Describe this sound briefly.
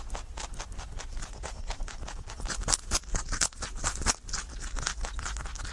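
Rabbit chewing a raw carrot close to a microphone: rapid, crisp, irregular crunching.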